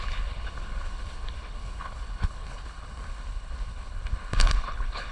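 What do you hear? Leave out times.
Small surf waves washing and splashing around a waterproof action camera held at the water surface, with a low rumble of water against the housing.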